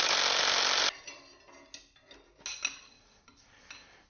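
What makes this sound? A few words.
impact wrench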